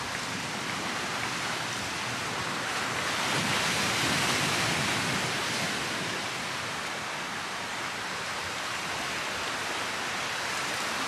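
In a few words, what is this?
outdoor ambience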